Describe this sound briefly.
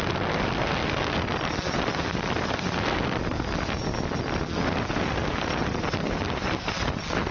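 Hexacopter's six SunnySky X2212 980KV brushless motors spinning Gemfan 10×4.5 propellers, a steady loud buzz whose pitch steps up and down as the flight controller changes throttle. Wind rushes over the microphone of the GoPro on the craft.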